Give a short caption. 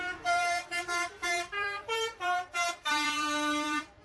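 Telolet bus horns playing quick runs of short pitched notes, the buses answering one another.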